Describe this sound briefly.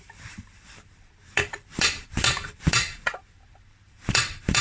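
Hammer tapping a frozen main bearing into a heated two-stroke crankcase.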